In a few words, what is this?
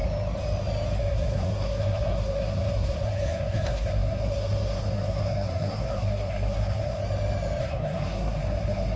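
RC excavator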